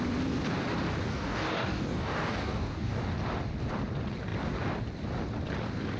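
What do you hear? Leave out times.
Motocross bike engine revving up and easing off again and again as the bike is ridden hard, with wind buffeting the microphone.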